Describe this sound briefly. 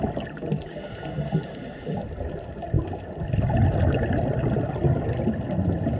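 Scuba diving underwater: a diver breathing through a regulator.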